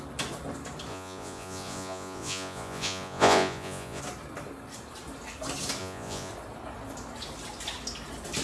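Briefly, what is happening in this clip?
Tomato fish-soup sauce bubbling at a simmer in a steel pan.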